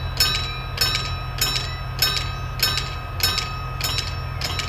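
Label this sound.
level crossing bell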